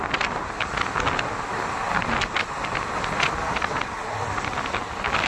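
Moving ICF passenger coach heard from its open doorway: steady train running noise with wind rushing on the microphone, broken by frequent irregular sharp clicks and rattles.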